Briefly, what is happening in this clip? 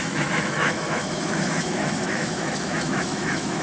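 Aerosol can of high-yield polyurethane expanding foam (Sika Boom) spraying through its straw applicator into a drilled hole, a crackly hiss.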